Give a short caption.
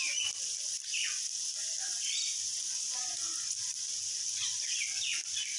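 Okra sabzi frying in oil in a pot, a steady sizzle, at the stage where the oil has begun to separate from the masala. Over it, short falling bird chirps repeat throughout, with a low steady hum beneath.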